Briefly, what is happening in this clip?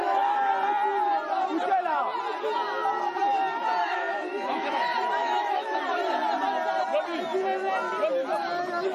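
A dense crowd of mourners, many voices at once, crying and wailing aloud while others talk over them, steady and loud throughout.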